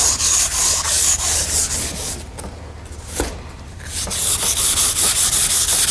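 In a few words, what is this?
charcoal on paper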